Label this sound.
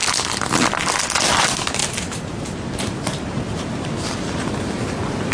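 foil wrapper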